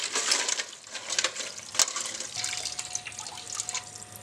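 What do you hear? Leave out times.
Giant snails frying in a pan on a gas stove.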